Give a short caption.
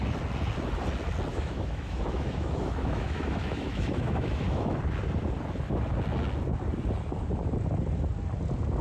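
A single-engine propeller plane's engine and propeller running as it rolls along the runway, with heavy wind buffeting the microphone.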